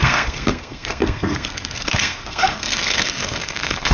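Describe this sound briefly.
Cardboard packaging being opened by hand and a plastic-wrapped case pulled out: irregular crinkling of the plastic wrap mixed with scrapes and small knocks of the box.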